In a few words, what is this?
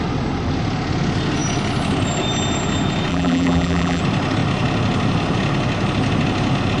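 fire engine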